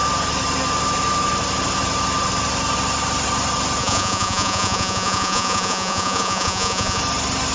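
Motor-driven alternator set running steadily: a continuous machine hum with a steady high whine.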